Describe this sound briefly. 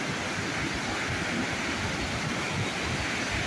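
Steady rush of a waterfall and the fast white water of the river just below it.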